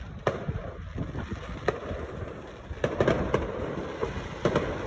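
Aerial fireworks going off: about half a dozen sharp bangs from bursting shells, irregularly spaced, with a quick cluster about three seconds in and a pair near the end.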